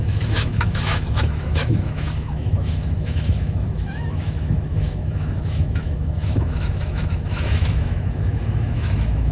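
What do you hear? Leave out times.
Steady low background rumble with scattered small knocks and clicks.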